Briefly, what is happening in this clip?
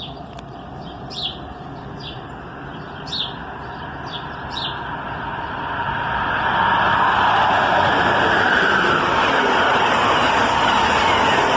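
A bird chirps over and over with short falling calls.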